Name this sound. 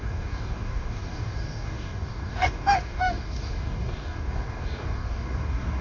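animal call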